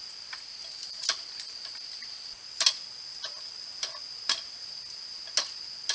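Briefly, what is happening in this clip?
A raccoon climbing a metal shepherd's-hook bird-feeder pole: about eight faint, sharp clicks and taps at irregular intervals as its claws and the hanging feeder trays knock on the metal.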